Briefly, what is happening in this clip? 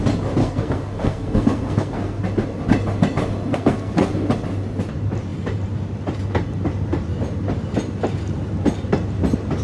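Goa Express passenger train running, heard from aboard: a steady low rumble with irregular clicks and clacks of the wheels over the rail joints.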